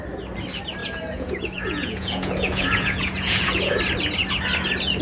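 Birds chirping in the background, with many quick, high, short chirps and a few soft lower calls mixed in, over a faint steady low hum.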